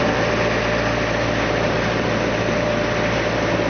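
A river tour boat's engine running at a steady drone, a constant low hum with a held tone above it.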